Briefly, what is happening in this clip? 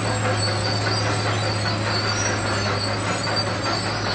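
Crawler bulldozer working under load, its diesel engine running with a steady low note and its steel tracks clattering and squealing as it pushes crushed rock.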